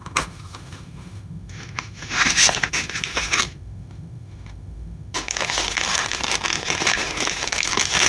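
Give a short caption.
Toy packaging being torn open and crinkled by hand, in three bouts of tearing and rustling.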